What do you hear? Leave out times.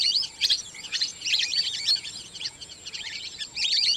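A flock of wild ducks giving rapid, high-pitched chirping whistles in repeated bursts, with no low quacking, over a steady thin high whine.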